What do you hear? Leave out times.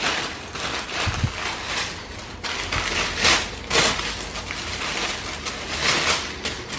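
Thin tissue-paper wrapping rustling and crinkling in irregular bursts as hands unfold it, with a few soft low thumps of handling.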